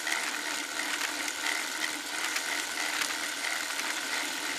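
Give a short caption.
Steady road-traffic noise heard from a moving bicycle: wind and road rush mixed with the engines of vehicles following close behind.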